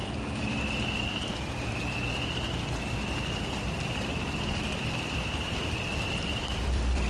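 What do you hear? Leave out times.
Steady rain falling, with frogs calling throughout.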